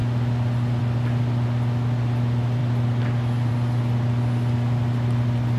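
A steady, loud low hum with a second tone an octave above, unchanging, with a faint tick or two.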